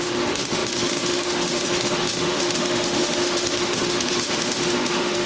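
Diedrich drum coffee roaster running, with a steady motor hum and the dense rattle of freshly roasted beans being turned by the stirring arms of its cooling tray.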